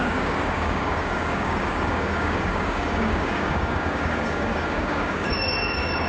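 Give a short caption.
Long freight train of box-bodied bogie wagons rolling steadily past, a continuous noise of wheels on rail.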